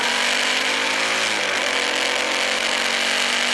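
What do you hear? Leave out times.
A car's engine and its road and wind noise, heard from inside the cabin. The engine note rises and falls over and over as the car speeds up and eases off through the bends.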